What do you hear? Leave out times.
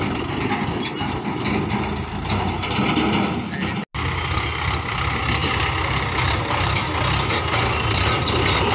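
Mahindra 575 DI tractor's four-cylinder diesel engine running steadily while pulling a trailer.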